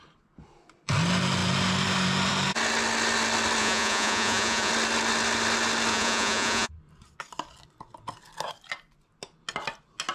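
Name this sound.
hand blender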